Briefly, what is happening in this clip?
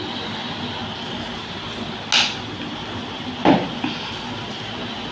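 A spoon clinking against a dish.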